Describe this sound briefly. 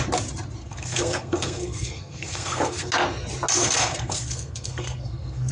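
Handling noise of a sheet of paper and a thin metal LCD backplate being moved about on a work table: a few rustles and light knocks.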